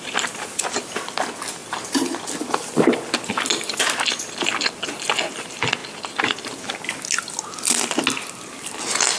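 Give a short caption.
Close-miked eating: repeated bites and chewing with crisp crunches and crackles, coming irregularly.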